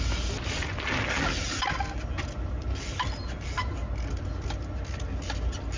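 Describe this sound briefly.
Trials mountain bike being ridden and hopped: irregular sharp knocks and clicks from tyre and frame impacts, over a steady low rumble.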